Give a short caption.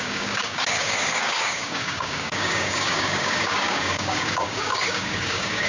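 Cordless drill running in short spells as it drives screws through a steel hinge into the thin sheet metal of a drum, with sharp metallic clicks from the bit and screws.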